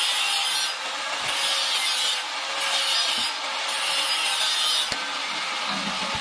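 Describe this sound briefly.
Stick arc welding on square steel tubing.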